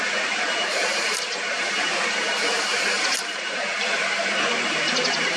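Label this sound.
background noise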